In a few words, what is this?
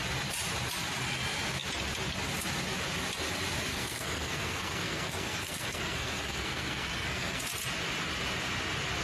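socket wrench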